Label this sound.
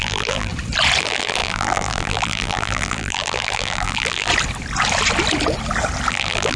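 wading footsteps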